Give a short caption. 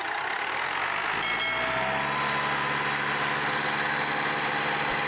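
Fiat 640 tractor's four-cylinder diesel engine working hard under the load of a heavily loaded sugarcane trolley.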